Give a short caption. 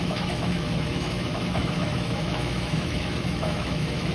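Aquarium filter running: a steady low hum with a wash of water noise, and a few faint ticks.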